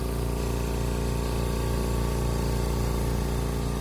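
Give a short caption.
UDT 2 hp low-noise air compressor running with its twin-head pump filling the tank: a steady, even hum, quiet enough to talk over.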